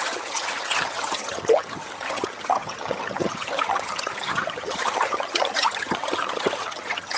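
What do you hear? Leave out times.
Small waves lapping and splashing against the rubberised side of an inflatable packraft, a steady wash broken by many small irregular splashes.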